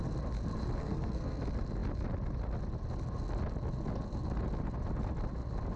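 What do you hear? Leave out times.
Loud, steady wind buffeting the microphone, with rumbling road noise from riding at speed in a road cycling race.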